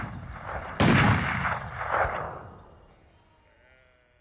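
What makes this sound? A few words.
gunshot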